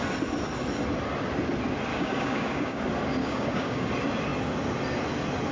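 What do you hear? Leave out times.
Two trains passing at once on adjacent tracks: a double-stack container freight and a Metra bilevel commuter train, a steady loud rumble of steel wheels on rail with clickety-clack over the joints.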